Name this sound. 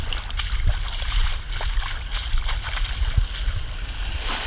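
waves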